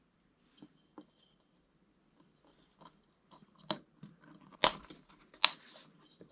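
Small metal clicks and scrapes of a snap ring being worked by hand into its groove in a Rohloff Speedhub's aluminium hub cap, retaining the newly fitted bearing. Three sharper clicks come about halfway through, less than a second apart.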